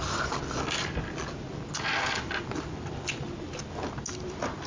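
Eating and table-handling sounds: scattered light clicks and taps of utensils and dishes, with a brief rustle about two seconds in.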